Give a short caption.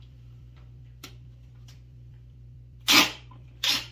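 Milwaukee M18 Fuel Gen 3 impact driver hammering a 4-inch lag screw into stacked lumber in short trigger pulls.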